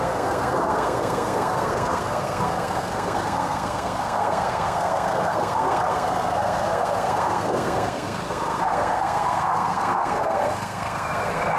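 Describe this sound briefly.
The twin jet engines of an F/A-18C Hornet fighter in a display flight.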